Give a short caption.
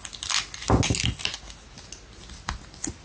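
Small Playmobil plastic parts being handled and fitted together: scattered light clicks and taps as a toy burger and tray are pressed into a figure's hands.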